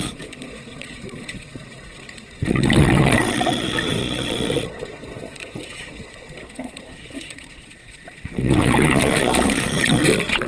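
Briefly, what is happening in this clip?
Underwater sound picked up by a diver's camera.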